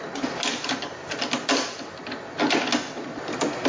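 Small stainless screws and nuts clicking and rattling against the metal bumper bracket as they are fitted by hand, with a few sharp clicks at irregular intervals.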